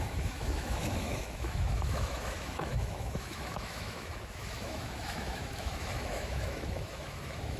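Wind buffeting the microphone over the gentle lapping of small lake waves at the shore, with two sharp clicks about two and a half and three and a half seconds in.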